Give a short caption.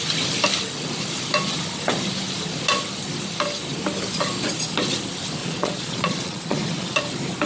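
Mint and coriander leaves frying in oil in a pan, stirred with a wooden spatula that knocks and scrapes against the pan in frequent sharp clicks.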